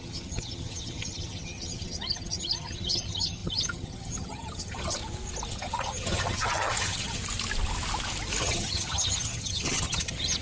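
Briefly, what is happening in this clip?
Cast net being drawn out of shallow pond water and laid on a grassy bank.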